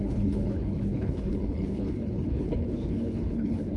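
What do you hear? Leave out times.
Cabin noise of an Airbus A321neo with CFM LEAP-1A engines in the climb just after takeoff: a steady low engine drone with a few steady hum tones, heard inside the passenger cabin.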